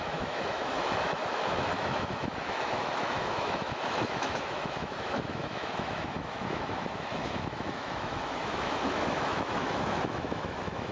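Passenger train running at speed, heard from a carriage window: a steady rush of wheel-on-rail noise and passing air, with a few faint clicks from the wheels over the track.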